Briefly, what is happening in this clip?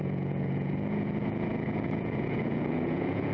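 Stock car's engine heard from inside the cockpit under racing load. Its pitch climbs as the throttle opens on the straights and drops away when the driver lifts for the turns, lap after lap.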